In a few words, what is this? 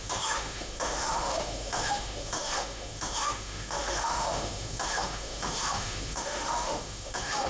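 spatula stirring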